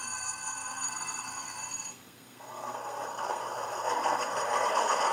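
HO-scale Athearn Union Pacific Dash 9-44CW model locomotive's sound decoder playing the diesel start-up sequence through its small onboard speaker. A steady whine cuts off a little before halfway, then the diesel engine sound comes in and builds, getting louder toward the end.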